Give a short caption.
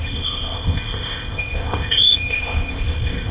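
A herd of goats in pasture: a few scattered bleats over the light ringing of small bells.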